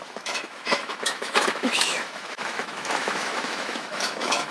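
Irregular clicks and light clatters of cooked red snow crab shells knocking against a stainless steel steamer pot and a steel tray as the crabs are lifted out and set down by hand.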